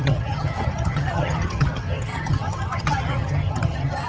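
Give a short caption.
A few sharp smacks of a volleyball being hit during a rally.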